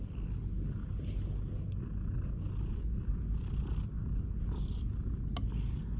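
Brown tabby cat purring steadily, close to the microphone, while a hand strokes its fur, with soft rustles of the strokes on top.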